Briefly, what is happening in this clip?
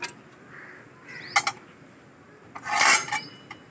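Steel bowls, plates and utensils clinking and knocking together, with splashes of water as vegetables are washed by hand in a steel basin.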